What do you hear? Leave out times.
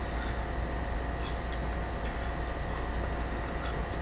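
Steady low hum and hiss of room noise, with a few faint, scattered light clicks as food is handled at the table.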